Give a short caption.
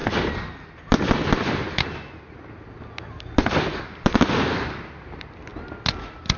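Fireworks display finale: a quick series of sharp bangs from bursting shells, building into dense clusters of bangs and crackling several times, heard through a mobile phone's small microphone.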